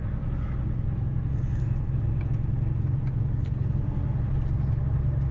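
Steady low drone of a moving vehicle: engine and road noise heard while driving along the road.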